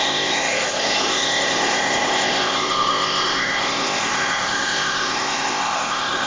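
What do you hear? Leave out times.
HOMAG CNC woodworking machining centre routing a wooden panel.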